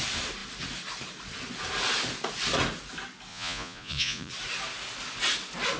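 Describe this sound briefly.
Irregular rustling and scraping, like things being handled and moved about, with a few light knocks.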